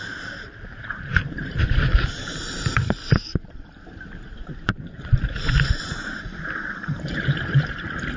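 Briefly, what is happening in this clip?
Scuba diving heard underwater.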